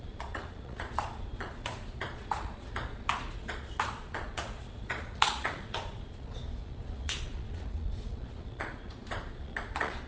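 Table tennis rally: the ball clicking off the paddles and the table in a quick back-and-forth, about two to three hits a second, with a sharper, louder hit about seven seconds in.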